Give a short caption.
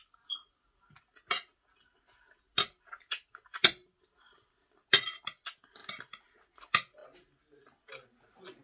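Eating sounds: chewing and sharp mouth clicks, with a fork clinking and scraping on a plate.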